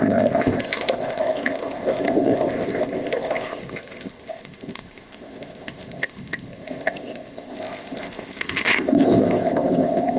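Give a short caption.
Muffled underwater sloshing and gurgling of sea water heard through a submerged camera, surging and easing.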